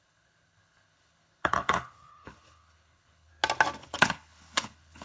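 A small glass bowl clinks down with a short ring, then the plastic lid of a food processor bowl clatters and knocks as it is fitted and locked into place.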